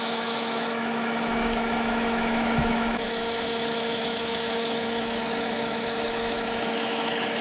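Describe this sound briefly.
Band saw running with a steady motor hum, its blade cutting through a thin wooden board. The hiss of the cut rises and falls several times as the board is fed and turned along the marked lines.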